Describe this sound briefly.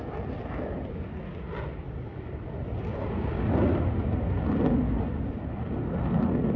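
F-22 Raptor's twin jet engines heard from the ground as the fighter climbs away.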